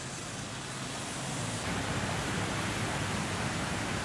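Steady rushing hiss of water as cars drive through a flooded street, their tyres throwing up spray; it gets louder about two seconds in.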